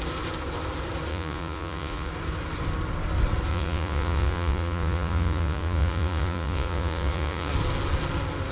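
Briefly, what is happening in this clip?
Honeybee winter cluster humming inside a hive, recorded at the hole in the inner cover: a steady low hum with a few held tones, the sound of a living colony clustered for warmth in freezing weather.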